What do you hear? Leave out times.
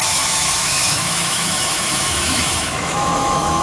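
Huina RC excavator's electric motors and gears whining as the boom, arm and bucket move, with high tones that start and stop as each function is worked, over a steady hiss.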